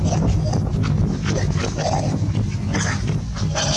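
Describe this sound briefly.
Long-tailed macaques calling.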